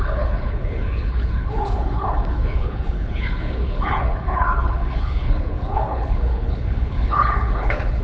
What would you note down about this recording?
In Elementary School, Cleaning time ㄝ